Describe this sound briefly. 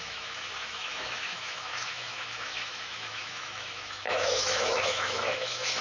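Thick rose apple jam simmering in a clay pot, its bubbles popping as many small faint ticks.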